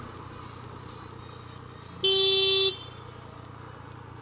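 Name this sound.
vehicle horn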